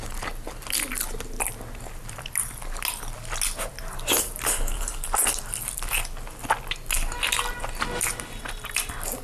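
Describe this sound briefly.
A person biting and chewing chicken and rice from chicken biryani eaten by hand, close to the microphone, with many short, irregular mouth clicks throughout.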